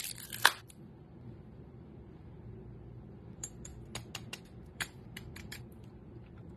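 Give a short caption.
Unboxing handling sounds: a cardboard box and its packing being handled, with clicks from a clear plastic parts case and small metal lock parts.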